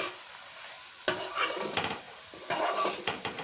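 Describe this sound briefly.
Metal ladle scraping and knocking around a metal kadai as rice and dal are stirred while dry-frying, with a light sizzle underneath.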